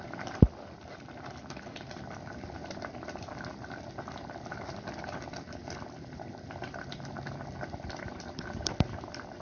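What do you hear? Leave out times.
Red lentil and quinoa soup bubbling steadily at a simmer in a metal pot, with about five sharp knocks of a wooden spoon against the pot.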